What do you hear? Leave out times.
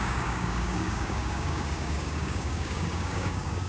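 Diesel engines of a Case IH Puma 125 and a Valmet 8000 tractor working hard under load as the two tractors pull against each other in a tug of war, giving a loud, low, steady drone with a hissy edge.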